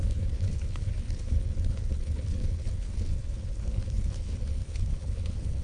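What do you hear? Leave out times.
Wood fire burning in a fireplace: a steady low rumble of flames under frequent small crackles and pops from the burning logs.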